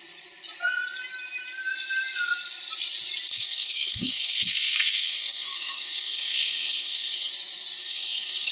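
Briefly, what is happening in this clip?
Gusty wind rustling dry flower petals and leaves: a steady high hiss that swells and eases with the gusts.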